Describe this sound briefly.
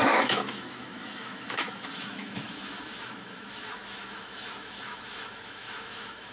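Cassette deck of a Goodmans Quadro 900 portable TV/radio/cassette fast-forwarding a tape: a faint steady whir.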